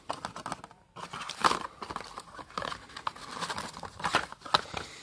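Packaging crinkling and rustling as it is handled, with irregular small clicks and taps.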